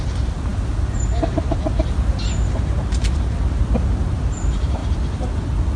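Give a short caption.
Chickens clucking faintly.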